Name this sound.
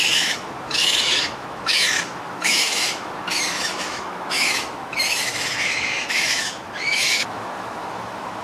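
raccoon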